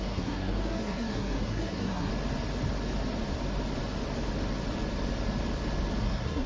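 Steady rumble and hiss heard inside a fifth-generation Hong Kong Peak Tram funicular car, with a faint steady high tone throughout.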